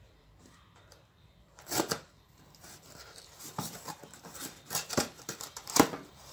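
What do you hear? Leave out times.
Cardboard packaging handled.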